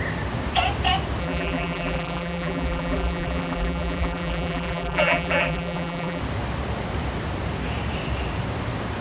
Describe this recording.
Early morning, Frog calls, Dogs barking, Birds singing, Chicken sounds, Zoom H2n MS+XY